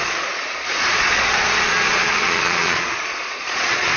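Electric demolition hammer breaking into a masonry wall, running in bursts: it starts about a second in, runs for about two seconds, stops, then starts again near the end.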